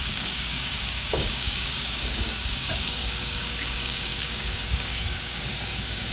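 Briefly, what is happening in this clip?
Chicken breasts sizzling steadily in a hot cast-iron grill pan, searing to get grill marks, with a few faint clicks.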